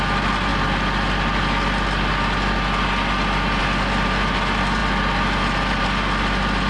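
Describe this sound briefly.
Kubota compact tractor's diesel engine running at a steady speed while the tractor drives with a big square hay bale raised on its front loader.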